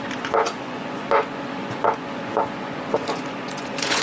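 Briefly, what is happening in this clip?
Knife chopping on a cutting board.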